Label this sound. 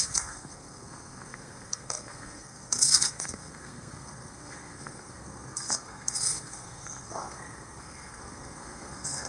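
ladle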